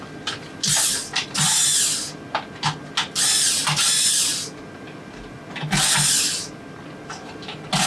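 Corded electric screwdriver running in about five short bursts as it backs out the small screws hidden under the feet of a Logitech G703 mouse, with light clicks of the bit and the mouse shell between the bursts.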